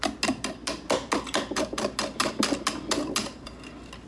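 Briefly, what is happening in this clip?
Wire whisk beating a thick mayonnaise-based sauce in a glass bowl.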